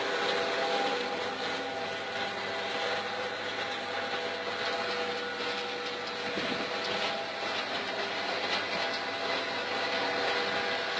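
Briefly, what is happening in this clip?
Carrot harvester running: a steady machine drone with several steady tones from its drive and lifting belts.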